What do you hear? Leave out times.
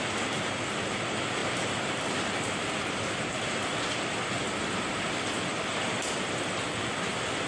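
Rain falling steadily: an even hiss with faint scattered ticks of drops.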